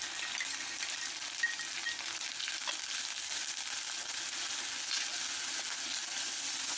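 Grated fresh coconut sizzling in melted jaggery in a metal pan as it is stirred with a metal spoon, the spoon clicking and scraping against the pan every second or so. This is the coconut-jaggery filling for ukadiche modak being roasted over medium heat.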